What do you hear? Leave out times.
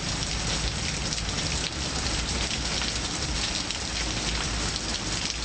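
Steady rain falling on grass, tree leaves and wet pavement: an even hiss with a fine patter of drops.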